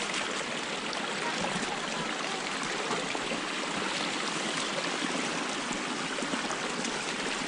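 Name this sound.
stream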